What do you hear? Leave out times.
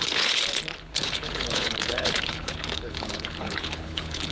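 Flat beach pebbles clicking and crunching as people walk over and pick through the stones on a shingle shore, with a steady wash of small waves at the water's edge.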